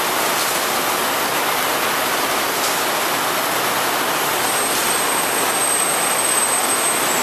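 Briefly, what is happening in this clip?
Meatball production line running, a loud, steady, even machine noise with no distinct rhythm.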